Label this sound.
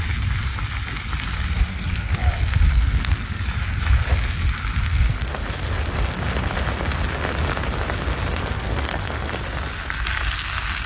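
frying pan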